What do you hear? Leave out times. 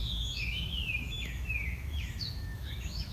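A wild songbird singing long runs of quick, high chirping notes in three stretches with short pauses between, over a steady low background rumble.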